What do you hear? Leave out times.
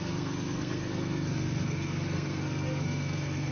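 Engine powering a small borehole drilling rig, running steadily. Its note shifts in pitch a few times.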